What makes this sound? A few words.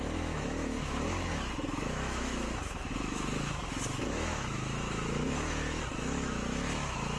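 dirt bike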